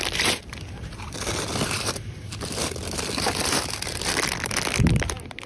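Plastic bags of gingerbread crinkling and rustling as they are handled and pushed back onto a shop shelf, with a dull bump about four and a half seconds in.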